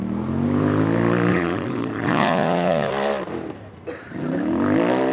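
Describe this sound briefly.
Race buggy engine revving hard under load as the tube-chassis buggy climbs a steep dirt hill, the revs surging up and falling back again and again.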